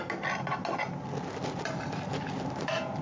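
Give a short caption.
Metal ladle and fork clinking against a stainless-steel pot and a ceramic serving platter while food is served out. There are a few single clinks.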